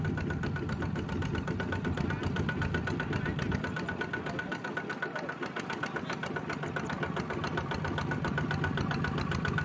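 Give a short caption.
Single-cylinder diesel engine of a Kubota two-wheel walking tractor running steadily with a fast, even firing beat as it pulls a trailer loaded with rice sacks.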